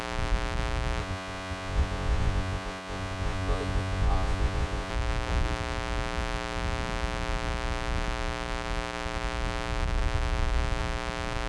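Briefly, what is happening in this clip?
Steady electrical buzz with many even overtones, over an irregular low rumble of wind on the microphone.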